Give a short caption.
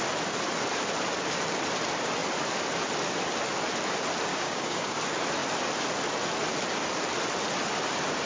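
Steady rain falling: an even, unbroken hiss with no thunder.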